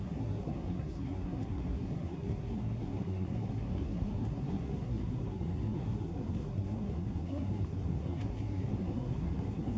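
Steady low rumble inside the cabin of a Boeing 777-300ER on final approach, from its GE90 engines and the airflow over the fully extended flaps.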